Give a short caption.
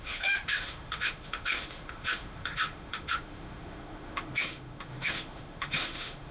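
A knife scraped again and again down a small ferrocerium (ferro) rod to throw sparks onto tinder: about fifteen short, sharp rasps, irregularly spaced. The tinder is not catching, and the small rod is a struggle to get sparks from.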